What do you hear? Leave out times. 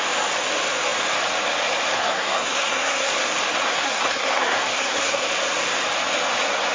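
Vacuum cleaner running steadily, a loud rushing noise with a high whine.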